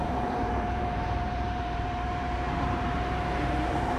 hum and whine of commercial AC units and exhaust fans on top of a restaurant. Jaroczynskiego street is busy all day long so you can hear a lot of traffic (sony d50 internal mics)
24 August, ~12:00